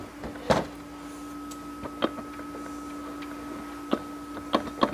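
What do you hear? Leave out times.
Scattered clinks and knocks from the parts inside a 4L80E automatic transmission as they are worked and turned by hand.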